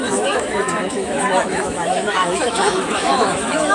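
Chatter of several people talking at once, voices overlapping at a steady level.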